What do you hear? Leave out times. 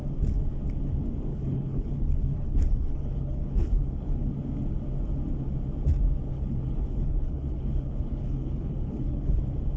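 Car driving at steady speed, heard from inside the cabin: a continuous low rumble of engine and tyres on the road, with scattered light clicks now and then.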